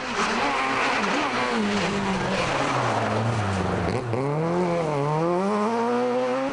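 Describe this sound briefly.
Citroën Saxo rally car's engine driven hard, revs rising and falling with gear changes.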